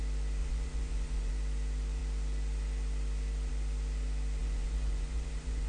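Steady electrical mains hum with a constant hiss beneath it, unchanging throughout.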